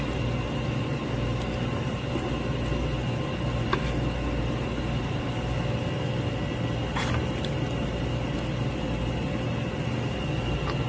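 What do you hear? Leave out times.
Steady machine hum of a restaurant's room tone, holding several fixed tones, with a few light clicks of tableware.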